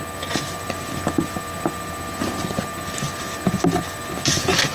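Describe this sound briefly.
Kittens moving about in a soft white play tube: scattered light taps and rustles.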